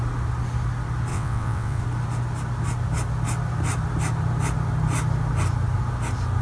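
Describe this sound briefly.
Tombow ABT pen tip scratching across paper as the shading of a letter is coloured in: a few separate strokes.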